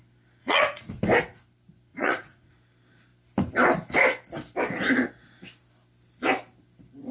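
Puppy play-barking: a string of about eight short gruff barks ('gerruffs'), then a softer growl near the end.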